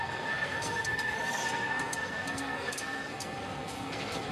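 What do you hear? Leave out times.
CSX freight train rolling past, its wheels squealing on the rails in a steady high tone.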